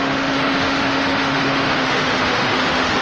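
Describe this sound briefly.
Onboard sound of a small electric RC foam plane in flight: a steady rush of air over the camera with the hum of its electric motor and propeller.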